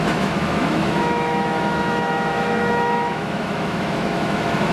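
Haas ST-30 CNC lathe running: a steady mechanical hum, joined from about a second in until just past three seconds by a steady motor whine that then stops.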